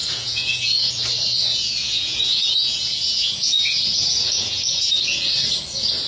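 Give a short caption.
European goldfinches twittering and singing continuously.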